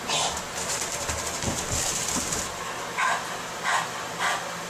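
A small spaniel-mix dog tussling with a bath towel: a sharp rustle about a third of a second in, then fine scratchy clicks, then short, noisy huffing breaths about every half-second over the last two seconds.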